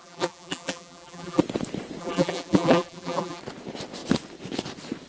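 Handling noise of flexband sealing tape being folded and fitted by hand around a corrugated plastic conduit against foil vapour barrier: scattered crinkles and clicks, with a sharper crackle about two and a half seconds in.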